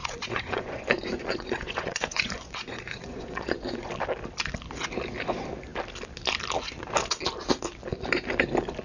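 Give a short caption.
Close-miked eating: a person chewing and crunching crispy fried food with spicy noodles, with many small crisp crackles and wet mouth sounds.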